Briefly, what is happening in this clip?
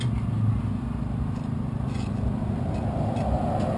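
Steady low rumble like a motor vehicle's engine running nearby, with a few faint clicks and scrapes of charcoal briquettes being moved with metal tongs.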